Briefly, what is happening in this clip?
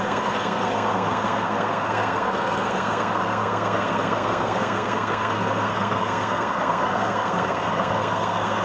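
Military helicopter hovering close by: a steady, loud rotor and engine noise that does not let up.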